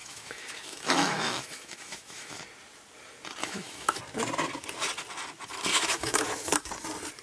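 Clear plastic packaging sleeve of a set of metal cutting dies rustling and crinkling as it is handled and the die card is slid out, in several short bursts with a sharp click about six and a half seconds in.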